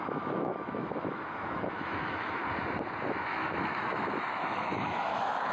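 Jet airliner engine noise that swells slightly toward the end, with wind buffeting the microphone.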